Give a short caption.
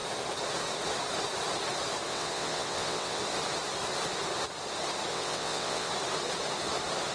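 The Thusfall waterfall on the Eger running at full flow after being opened, a heavy muddy torrent pouring down a rocky cascade in a steady, unbroken rush of water.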